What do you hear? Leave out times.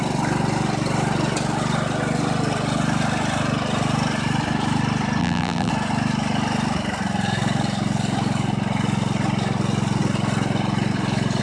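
Harbor Freight Predator 14 hp single-cylinder engine on a Sears Suburban Custom 10XL garden tractor running steadily while the tractor drives.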